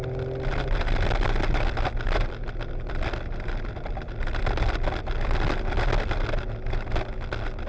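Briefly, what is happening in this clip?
Motorcycle engine running at road speed, heard from the moving bike with heavy wind rumble and buffeting on the microphone.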